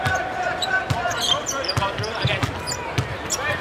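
Basketball being dribbled on a hardwood arena court: a run of short bounces, over crowd noise and voices.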